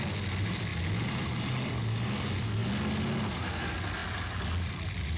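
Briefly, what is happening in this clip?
Demolition derby cars' engines running and revving hard as the cars push and ram one another, with a few sharp impacts along the way, very loud. Voices are heard under the engines.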